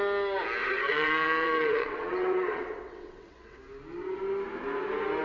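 Cow mooing: several long moos that rise and fall in pitch, two back to back, then a short one, a brief lull, and another moo starting near the end.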